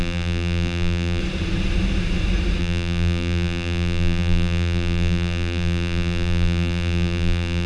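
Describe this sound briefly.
Steady flight-deck noise of an Airbus A319 descending on approach: the rush of airflow and engine hum inside the cockpit, with a few steady tones running through it.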